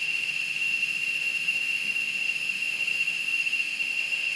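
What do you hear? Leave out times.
A steady high-pitched whine with a hiss above it.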